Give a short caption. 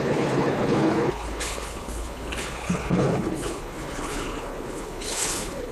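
A person slurping hot hand-pulled noodles from a bowl of beef noodle soup.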